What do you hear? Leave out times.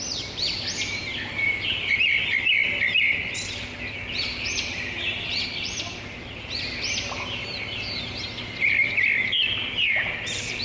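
Birdsong: many small birds chirping and trilling in quick clusters.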